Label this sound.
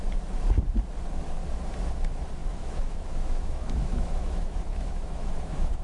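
wind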